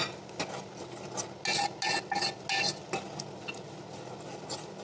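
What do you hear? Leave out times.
Metal spoon stirring a thick curry in a metal pot, scraping and clinking against the pot's sides and bottom.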